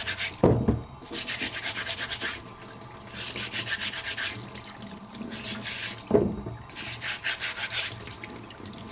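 Vegetable brush scrubbing carrots under a running tap in a stainless-steel sink: rapid bristle strokes in spells over the sound of running water. Two dull knocks, about half a second in and again about six seconds in.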